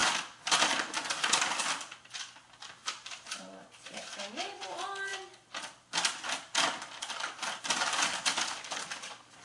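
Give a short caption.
A Tyvek mailing envelope and paper shipping labels rustling and crinkling as they are handled, in repeated short bursts.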